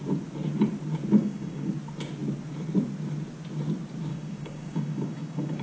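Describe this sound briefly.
Hand ratchet clicking in short, irregular bursts with light metal clinks as a caliper-bracket bolt is run into a wheel-hub upright. A steady low hum sits underneath.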